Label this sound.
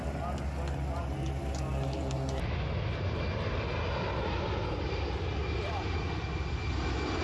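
airplane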